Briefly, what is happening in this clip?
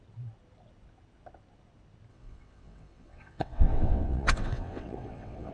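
A GoPro camera plunging into the sea and recording underwater.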